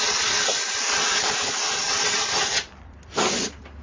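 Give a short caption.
Compressed-air line blowing through a bottle cooler's condenser fins to clear trapped dust.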